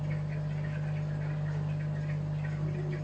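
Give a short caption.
Steady low electrical hum, with faint soft ticks scattered over it.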